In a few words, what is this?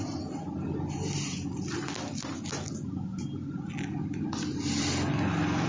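clicks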